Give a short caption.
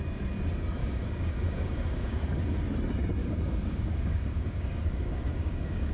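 Freight train cars rolling past close by: a steady loud rumble and clatter of steel wheels on the rails, with a steady high-pitched ringing tone running on top.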